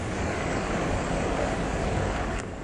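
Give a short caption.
Steady, loud rushing din of fire engines running their pumps while hoses spray water, with no clear single event.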